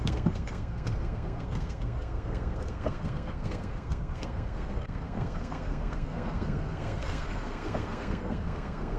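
Steady wind and water noise on a fishing boat at sea, with a low rumble and wind buffeting the microphone, and scattered light clicks and knocks throughout.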